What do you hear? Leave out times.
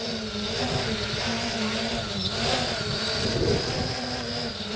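A V-tail quadcopter's four 2212 1000 kV brushless motors on 8-inch Gemfan props, buzzing as it hovers low. The pitch wavers up and down with constant throttle corrections. Gusting wind buffets the microphone underneath.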